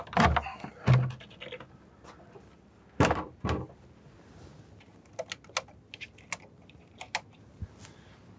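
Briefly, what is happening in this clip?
Footsteps on a wooden plank walkway, with irregular knocks and creaks of the boards.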